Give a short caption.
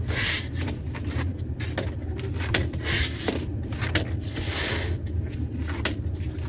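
White plates being set down and slid about on a table: a run of light clicks and scrapes with short bursts of rustling, over a steady low room hum.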